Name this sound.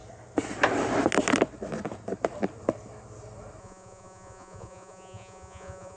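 lighter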